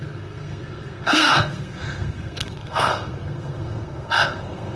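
A man breathing hard, out of breath from a set of push-ups: three heavy gasping breaths about a second and a half apart, the first the loudest.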